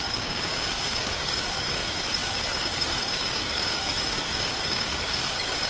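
Steady, featureless hiss with a thin, constant high-pitched whine over it, unchanging throughout.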